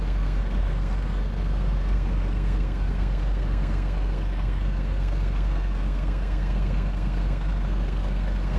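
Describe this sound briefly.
Mercedes-Benz SLS AMG Black Series' 6.2-litre V8 running at low revs, a steady deep rumble amid street traffic, changing abruptly a few times between clips.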